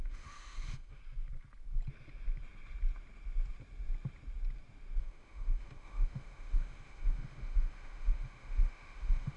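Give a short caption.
Seawater sloshing and splashing against a camera held at the surface in breaking surf.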